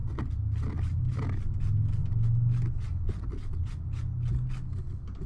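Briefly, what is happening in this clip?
Small knife cutting and scraping through a piece of pumpkin rind and flesh: a run of short, crisp scraping strokes over a low rumble.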